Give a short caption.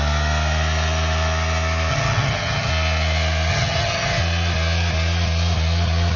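KTM Duke 390's single-cylinder engine held at steady high revs during a stationary burnout, its rear tyre spinning on wet concrete.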